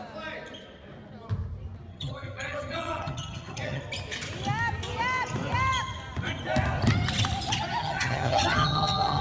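Basketball dribbled on a hardwood gym floor, with repeated thumps, and sneakers squeaking in short chirps as players cut and run, busiest in the middle of the stretch. Players' voices call out over the action.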